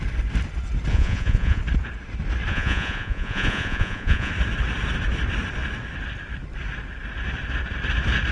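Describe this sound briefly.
Wind buffeting the microphone: a gusting low rumble.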